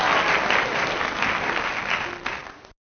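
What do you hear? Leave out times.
Crowd applauding, a dense steady clapping.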